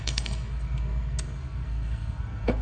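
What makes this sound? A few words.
impact wrench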